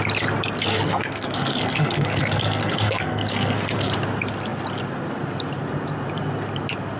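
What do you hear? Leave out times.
Small waves lapping and trickling among shoreline rocks.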